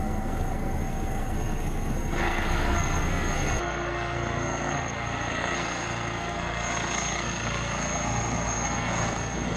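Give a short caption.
Airbus H160 twin-turbine helicopter: first its steady cabin noise in flight, a rumble with a droning tone.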